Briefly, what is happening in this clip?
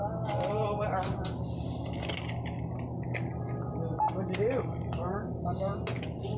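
Self-checkout barcode scanner beeping as items are scanned.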